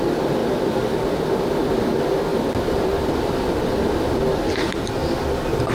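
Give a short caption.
A steady low mechanical hum with a faint tone in it, unchanging throughout.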